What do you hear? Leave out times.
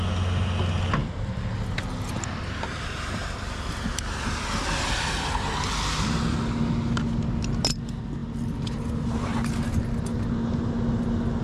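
Rollback tow truck running its hydraulic winch.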